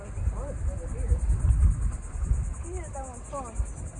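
Steady, high-pitched insect chorus with a fast, even pulse, over a low, uneven rumble.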